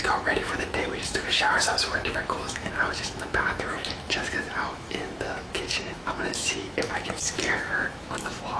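A man whispering close to the microphone, in short breathy phrases.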